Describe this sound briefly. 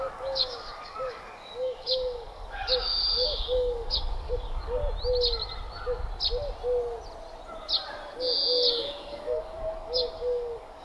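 Nature ambience of birds chirping again and again.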